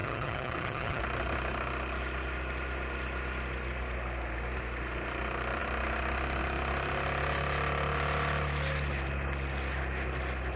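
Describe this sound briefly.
Dirt bike engine running under way, its pitch rising and falling with the throttle.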